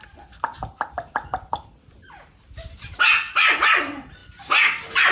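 A dog barking in a quick run of about seven short barks, each falling in pitch, after a rapid series of soft ticks about half a second in.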